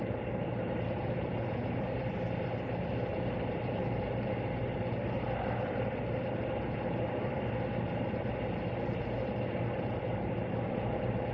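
Steady machine hum: a low drone with a few held, unchanging tones over it.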